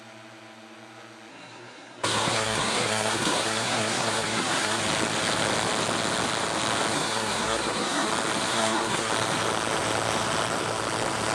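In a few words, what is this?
drone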